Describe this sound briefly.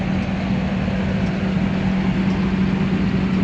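An engine running steadily at idle with a constant low hum.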